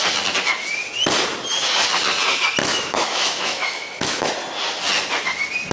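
Aerial fireworks bursting overhead: about six sharp bangs roughly a second apart, with crackling from the sparks between them.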